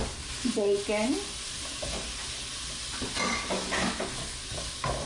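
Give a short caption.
Chopped bacon sizzling steadily as it begins to brown in a nonstick frying pan. A wooden spatula stirs it, with several sharp scrapes and taps against the pan.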